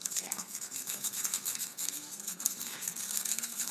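Frosting mix being stirred and scraped in a small plastic container of a DIY candy kit: a fast, steady run of small scratchy clicks.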